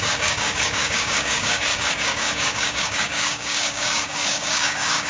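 Hand sanding block rubbed back and forth over a wooden window sill in quick, even strokes, feathering a trimmed wooden plug flush with the surface.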